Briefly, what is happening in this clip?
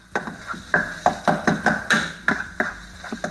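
A spoon scraping and knocking against a cooking pot as tomato paste is stirred into a frying meat and tomato masala.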